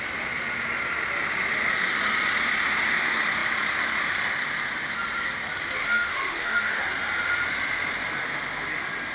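Diesel bus engine running close by, under a steady hiss of yard noise.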